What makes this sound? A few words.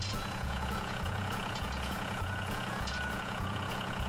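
tractor engine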